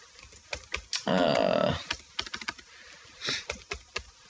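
Typing on a computer keyboard: scattered single keystrokes at an uneven pace as a word is entered into a search box, with a short murmured voice sound a little over a second in.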